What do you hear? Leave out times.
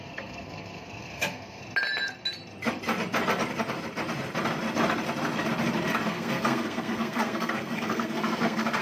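Steel shell of a hermetic refrigerator compressor being cut open around its seam by a disc cutter on a rotary machine.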